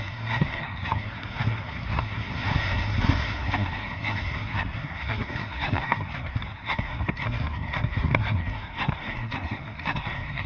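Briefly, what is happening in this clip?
Wind buffeting the microphone of a walker's wide-angle action camera, a steady low rumble and flutter.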